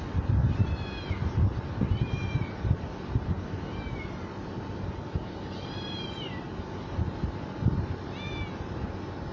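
Cat meowing about five times, short high meows with the longest about five and a half seconds in, over dull low bumps.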